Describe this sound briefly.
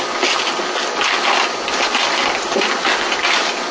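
Four-week-old German Shepherd puppies moving about at play.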